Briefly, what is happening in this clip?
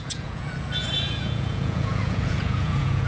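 A baby monkey gives a quick run of short squeaky calls that rise and fall, with fainter ones later, over a steady low hum.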